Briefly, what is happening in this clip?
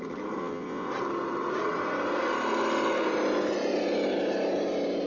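A motor or engine running at varying revs.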